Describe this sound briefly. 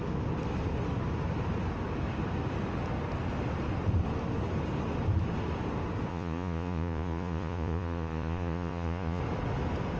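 Steady road and engine noise heard inside a car cruising at highway speed, mostly a low rumble.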